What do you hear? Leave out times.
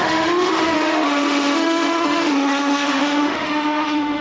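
A pair of Top Bike drag racing motorcycles launching and accelerating hard down the drag strip.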